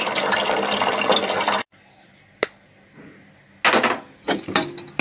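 Tap water running into a metal pot, a steady splashing hiss that cuts off abruptly after about two seconds. Near the end come several sharp knocks and clatters.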